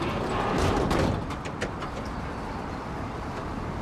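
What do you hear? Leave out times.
Tram running.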